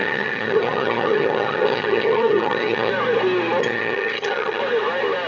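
Another station's voice received over a CB radio on channel 6: thin, band-limited speech with a steady hum under it, unintelligible, heard once the operator stops transmitting. The signal cuts in just before and drops out right at the end.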